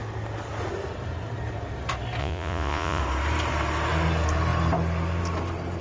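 Diesel truck engine starting about two and a half seconds in, just after a click, then running with a steady low drone that grows a little louder.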